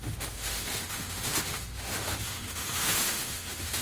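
Clear plastic packaging bag crinkling and rustling as it is handled and pulled off a dog grooming dryer, getting louder near the end.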